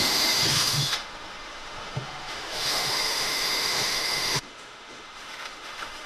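Cordless drill-driver motor whining as it drives screws, in two runs: the first stops about half a second in, the second goes for about two seconds from about two and a half seconds in. Fainter clicks and handling follow near the end.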